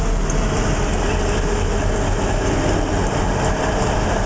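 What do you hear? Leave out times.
A diesel-hauled test train passing close: the locomotive's heavy engine keeps up a loud, steady low rumble while the wheels clatter over the rail joints.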